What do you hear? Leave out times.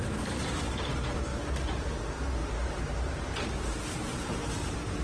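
Framed glass sliding shower door pushed open along its track.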